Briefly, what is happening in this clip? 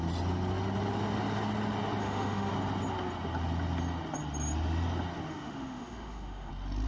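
Caterpillar D6R XL bulldozer's diesel engine working under load.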